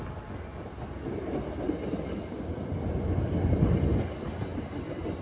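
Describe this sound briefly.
Commuter rail passenger coaches rolling past, their steel wheels rumbling steadily on the rails.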